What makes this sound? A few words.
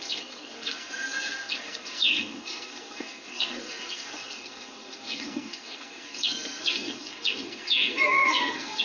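marker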